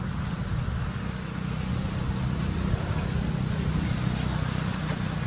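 A steady low rumble with a faint hiss above it, even throughout.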